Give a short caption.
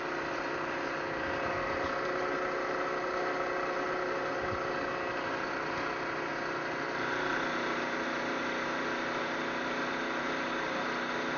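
Vertical milling machine spindle running steadily while an end mill takes a facing cut across a cast aluminium part, milling it down to thickness.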